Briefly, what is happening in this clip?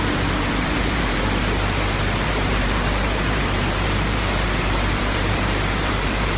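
Steady rushing noise of a tall waterfall's falling water, even and unbroken throughout.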